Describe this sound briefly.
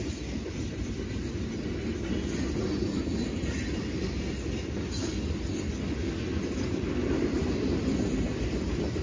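Loaded rock-train freight cars rolling past: a steady rumble of steel wheels on the rails, with occasional faint clicks.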